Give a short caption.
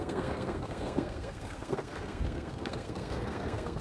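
Sledge runners scraping and hissing steadily over a packed-snow road, with wind rushing on the microphone.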